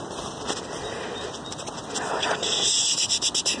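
Rustling and scratching handling noise as the phone camera is moved, louder and scratchier in the second half with a quick run of short strokes just before speech.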